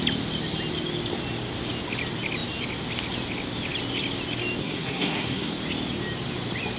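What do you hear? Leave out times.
Insects trilling steadily at a high pitch, with scattered short bird chirps and a low steady noise underneath.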